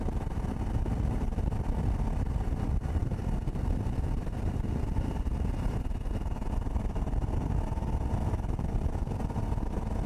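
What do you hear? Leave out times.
Motorcycle riding at a steady cruise, its engine running evenly under a constant rush of wind noise on the microphone.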